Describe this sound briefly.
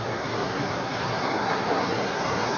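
Sea surf washing onto a pebble beach.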